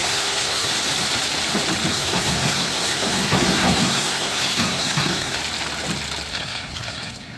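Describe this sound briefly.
LiuGong crawler excavator's diesel engine running steadily.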